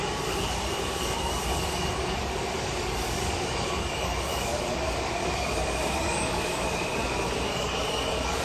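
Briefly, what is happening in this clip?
Washington Metro Breda/Alstom 3000-series train pulling out of an underground station.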